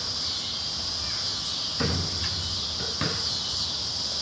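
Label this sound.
basketball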